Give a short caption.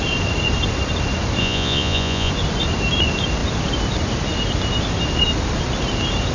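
Cassini spacecraft recording of Jupiter's radio and plasma-wave emissions, converted to sound. It is a steady, noisy hiss, strongest in the low end, with a thin high tone held steady and scattered high chirps and occasional clicks on top.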